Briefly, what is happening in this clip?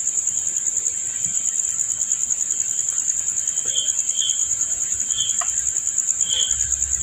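A cricket chirping.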